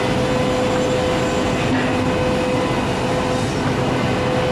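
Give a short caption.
SM 19J automatic wood cut-off, drilling and dowel-inserting machine running, with dust-extraction suction: a steady motor hum with a constant whine and occasional light knocks as pieces are fed and worked.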